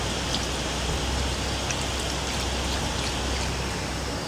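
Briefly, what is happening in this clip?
Milk pouring from a carton in a thin stream onto a bowl of raw ground-beef mixture: a soft, steady trickle with faint ticks.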